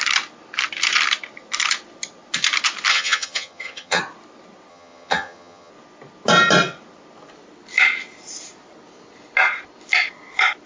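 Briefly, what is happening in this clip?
Kitchen food-preparation sounds: clusters of small clicks, taps and scrapes.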